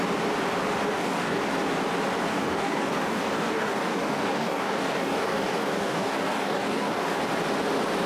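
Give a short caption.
Steady rushing noise of wind and water on a moving ship's deck, with a low, even engine hum underneath.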